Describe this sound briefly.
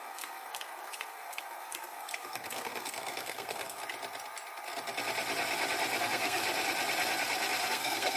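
Sieg SX2P mini milling machine running at 600 RPM with a 16 mm cutter, facing the port face of a Stuart half beam engine cylinder casting 10 thou per pass.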